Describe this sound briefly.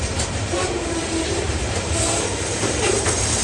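Loaded container wagons of a TasRail freight train rolling past close by. Steady rumble and clatter of steel wheels on the rails, with sharp clicks as the wheels pass over rail joints.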